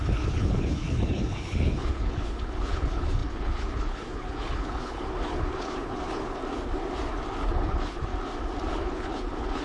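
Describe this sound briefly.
Wind buffeting a mountain biker's action-camera microphone while riding, over the rush of tyres rolling and the bike rattling on rough ground.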